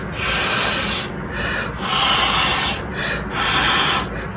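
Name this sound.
blowing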